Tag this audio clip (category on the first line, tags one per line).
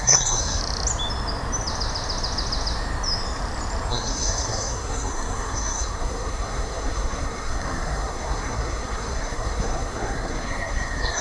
Soundscapes > Nature
raspberry-pi
natural-soundscape
meadow
field-recording
soundscape
phenological-recording
nature
alice-holt-forest